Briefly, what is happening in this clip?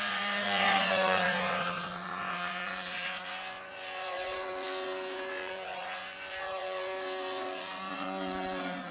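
Control-line stunt model airplane engine running steadily.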